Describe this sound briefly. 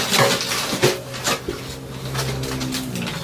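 Plastic wrapping of a rolled, vacuum-packed mattress crinkling and rustling as it is handled and turned, with a few sharp clicks.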